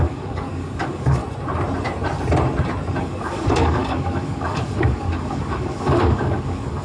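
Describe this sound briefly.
Volvo EC210 hydraulic excavator working in a trench: a steady diesel engine and hydraulic hum.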